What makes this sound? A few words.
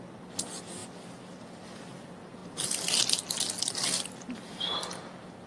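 plastic bag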